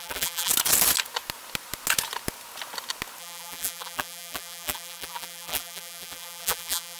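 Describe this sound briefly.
Plastic model-kit parts being snipped from their runners and trimmed with side cutters: a dense, irregular string of sharp little clicks.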